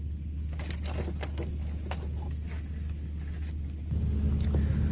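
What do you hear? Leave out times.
Campfire being started: a steady low rumble with scattered crackles and snaps.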